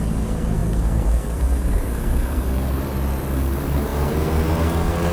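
Paramotor's two-stroke engine and propeller running steadily in flight, with wind rushing past.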